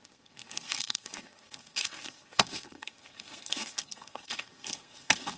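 River pebbles crunching and clattering as a hand scrapes them aside, with large stones set down among them. Three sharp clacks of stone on stone stand out: just after the start, near the middle and about five seconds in.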